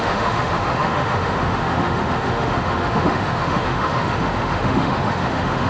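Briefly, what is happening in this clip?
Diesel railcar engine running steadily as the train pulls out.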